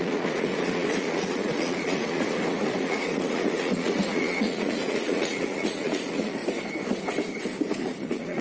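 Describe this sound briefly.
Amaravati Express passenger train running through a rock tunnel, heard from the carriage: a loud, steady running noise of wheels and carriages on the track, closed in by the tunnel walls.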